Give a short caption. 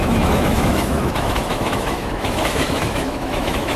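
Indian Railways freight train passing close by, its wagon wheels clattering rapidly over the rail joints.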